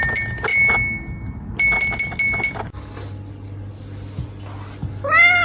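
Bright clinks that ring briefly, in two quick runs of several strikes each, then a cat meows once near the end.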